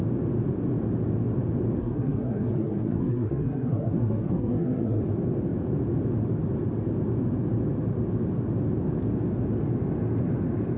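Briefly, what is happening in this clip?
Jet airliner cabin noise in flight: a steady, deep rushing of engine and airflow noise heard from a window seat over the wing, holding the same level throughout.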